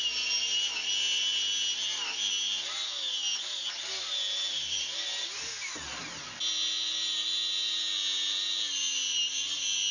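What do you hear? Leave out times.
Electric angle grinder with a felt buffing wheel running at speed, polishing a steel axe head: a steady high-pitched motor whine.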